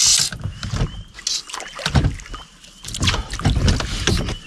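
Hooked brook trout splashing at the surface beside a canoe as it is brought to hand, with irregular knocks and bumps against the canoe hull. A short splash comes right at the start, and the bumping is strongest about two seconds in and again a second later.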